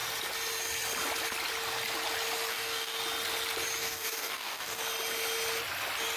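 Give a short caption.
Shallow creek water running over stones.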